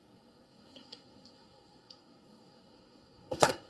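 Mostly quiet, with a few faint plastic clicks as a vintage baseball card is slid out of a cracked-open plastic grading slab. Near the end there is a short, louder rustle of handling.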